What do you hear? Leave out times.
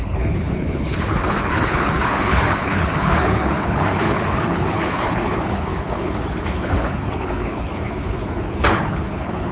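Big Thunder Mountain Railroad mine-train roller coaster running along its track with a steady loud rumble and clatter.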